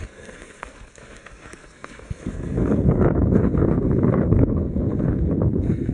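Running footsteps on a grassy trail, faint at first. From about two and a half seconds in, loud, uneven wind noise buffets the microphone and covers them.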